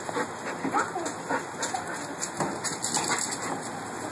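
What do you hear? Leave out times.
A dog whining faintly in short, high calls, with scattered light clicks and ticks.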